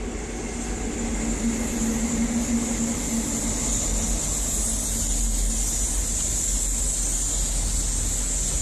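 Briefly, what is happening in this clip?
InterCity 125 High Speed Train passing.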